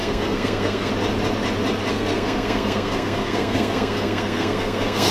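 Steady low background hum and hiss, with one short hiss about five seconds in.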